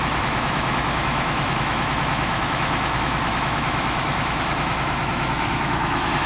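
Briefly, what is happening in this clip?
Hyundai wheeled mini excavator's diesel engine running steadily while the machine works, with a higher working sound that swells and eases.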